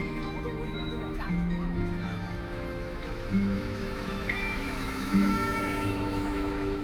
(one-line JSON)
{"title": "Lishui Road, Shanghai - singing", "date": "2013-11-27 18:13:00", "description": "People singing in the street, Traffic Sound, Binaural recording, Zoom H6+ Soundman OKM II ( SoundMap20131127- 6 )", "latitude": "31.23", "longitude": "121.49", "altitude": "16", "timezone": "Asia/Shanghai"}